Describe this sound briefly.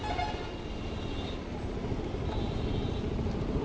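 Motorcycle engine running steadily on the move.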